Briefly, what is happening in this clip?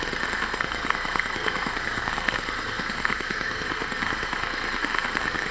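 Vehicle on the move, its engine and road noise running steadily with a fast, even pulsing throb.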